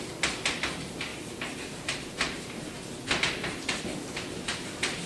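Chalk tapping and scratching on a blackboard as someone writes, a string of sharp irregular clicks a few times a second.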